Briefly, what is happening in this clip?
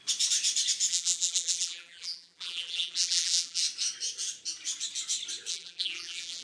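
Lutino cockatiel giving its mating call: a long run of repeated high chirps and whistles.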